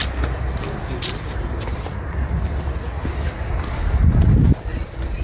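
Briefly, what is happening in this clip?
Outdoor ambience of faint distant voices and scattered footsteps on a paved path, over a low rumble of wind on the microphone.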